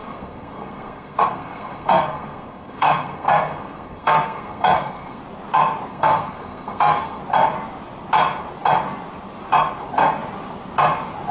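Plate-loaded leg press machine clanking metal on metal as it is worked through reps, two clanks to each rep, about nine reps at a steady pace.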